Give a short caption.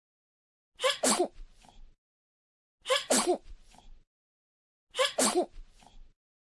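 A baby sneezing.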